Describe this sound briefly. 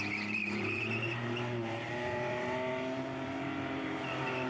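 Car doing a burnout: the engine is held at high revs, its pitch rising and falling, while the spinning rear tyres squeal on and off.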